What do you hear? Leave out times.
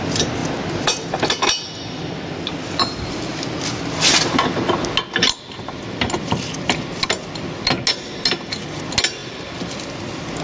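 Irregular metallic clinks and knocks as bolts, washers and the steel tow hitch bracket are handled and fitted by hand against the vehicle's hitch side arms, over a steady low hum.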